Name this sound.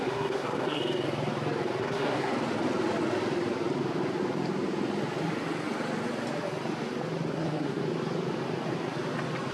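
vehicle engine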